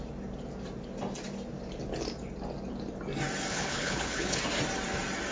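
A water tap is turned on about three and a half seconds in and runs steadily, after a few faint clicks.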